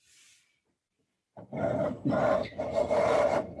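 A man's low, rough vocal sound, about two seconds long and broken a few times, starting after a second and a half of near silence and running straight into the spoken word "hello".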